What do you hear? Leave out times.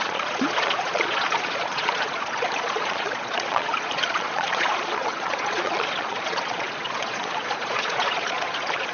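Small waterfall with water splashing and trickling steadily, full of small, quick splashes.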